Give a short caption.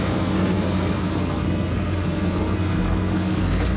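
Heavy diesel engine of a bulldozer running hard under load.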